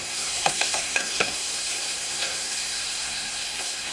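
A wooden spatula knocks and scrapes against the aluminium pressure cooker pan while chopped tomatoes and onions are stirred in hot oil. After about a second and a half of strokes, only a steady sizzle of the frying remains.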